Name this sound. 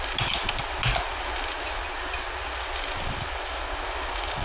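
computer keyboard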